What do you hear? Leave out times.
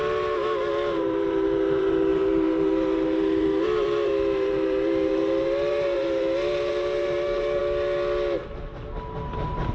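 A steam train approaches with a rumble.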